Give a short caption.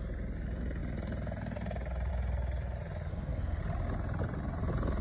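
V-22 Osprey tiltrotor running on the ground: a loud, low, pulsing rotor throb under a steady rushing noise.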